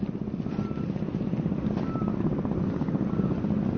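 Strong wind buffeting the microphone, a steady low rumble, with a sharp click right at the start.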